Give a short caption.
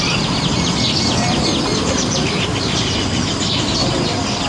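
Outdoor bird ambience.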